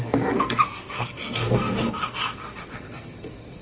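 A pet dog breathing close to the microphone, mostly in the first two seconds, with a few light handling knocks.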